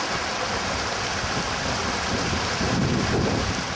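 A small rocky stream running, a steady rush of water, with wind buffeting the microphone.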